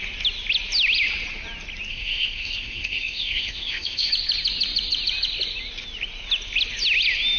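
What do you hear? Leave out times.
Birdsong: a chorus of small birds chirping and singing.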